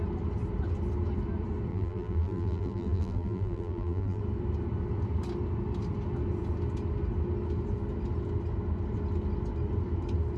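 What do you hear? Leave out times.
Cabin noise of a Boeing 737 MAX 8 taxiing, heard from a seat over the wing: the CFM LEAP-1B engines humming steadily at low taxi power under a constant low rumble from the wheels and airframe, with no spool-up.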